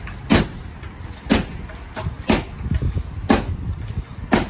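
A long metal bar or hammer struck repeatedly into a wall being demolished: five sharp bangs, evenly about one a second.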